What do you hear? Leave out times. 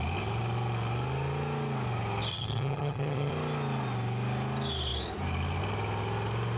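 Off-road 4x4's engine revving up and down in several swells as the truck works to climb out of a deep rut, struggling for traction.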